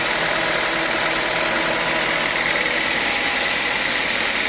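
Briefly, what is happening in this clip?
Band sawmill running steadily, its blade sawing lengthwise through a squared acacia hardwood beam: a continuous machine hum mixed with the hiss of the cut.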